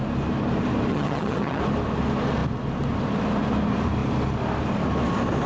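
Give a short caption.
Sportfishing boat's engine running steadily under a haze of wind and sea noise.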